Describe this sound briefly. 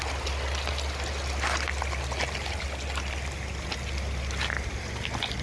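Foamy landfill runoff flowing and trickling over stones in a shallow channel, a steady running-water sound with a low rumble underneath.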